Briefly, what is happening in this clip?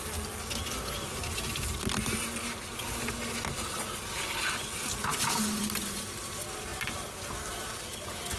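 Honey bees buzzing in a steady hum.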